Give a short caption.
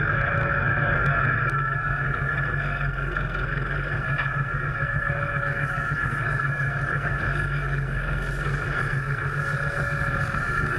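Nuffield tractor engine running steadily as the tractor is driven across a field, a continuous drone that carries on through changes of camera.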